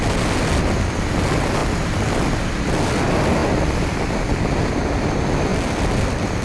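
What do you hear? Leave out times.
Hexacopter's electric motors and propellers whirring in flight, heard through the keychain camera's microphone on the craft itself, with a steady rushing noise.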